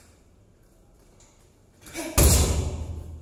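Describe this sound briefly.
Gloved punches and kicks landing on a hanging heavy bag: irregular thuds in quick clusters of two or three.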